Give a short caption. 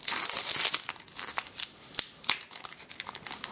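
Foil wrapper of a Yu-Gi-Oh! War of the Giants booster pack crinkling as it is torn open by hand.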